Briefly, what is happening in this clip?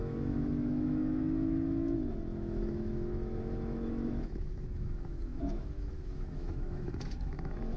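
Lexus LC500's 5.0-litre naturally aspirated V8 accelerating through the gears, heard from inside the cabin.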